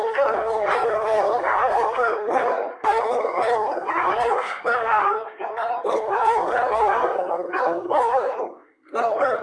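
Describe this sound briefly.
A dog barking and howling almost without a break.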